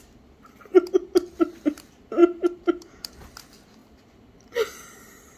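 A person laughing in two quick runs of short 'ha-ha' pulses, about half a second in and again around two seconds in, then a single short breathy sound near the end.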